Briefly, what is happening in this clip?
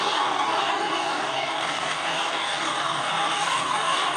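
ESU LokSound sound decoder in an OO gauge model Class 37 diesel, playing a Class 37's English Electric engine sound through the loco's speaker as it runs under power.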